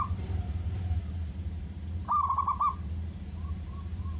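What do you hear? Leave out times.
Zebra dove (perkutut) cooing.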